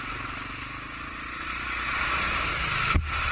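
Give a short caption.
Off-road motorbike engine running steadily as heard from a helmet camera, its pitch wavering with the throttle.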